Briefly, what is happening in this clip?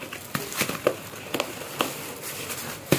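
Corrugated cardboard and woven plastic sack packaging being cut with a knife and torn apart by hand.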